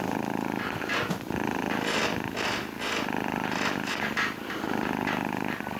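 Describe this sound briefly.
Tabby kitten purring steadily.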